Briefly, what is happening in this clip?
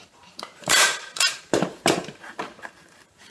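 Staple gun firing staples through upholstery fabric into a chair seat.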